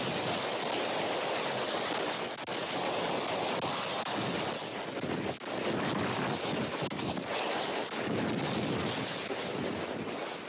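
Tropical-storm wind buffeting an outdoor nest-cam microphone: a loud, steady rush that swells and eases in gusts, dipping briefly about five and a half seconds in and again near the end.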